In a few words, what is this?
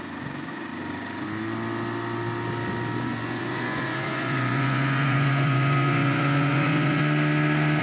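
outboard motor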